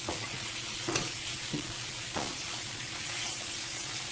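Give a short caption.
Eggs frying in a skillet with a steady soft sizzle.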